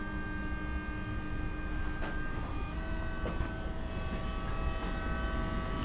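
Stepper motors of a Shapeoko 3 XXL CNC router whining steadily as the gantry and spindle carriage are jogged across the machine bed. The pitch of the whine shifts to a new set of tones about three seconds in.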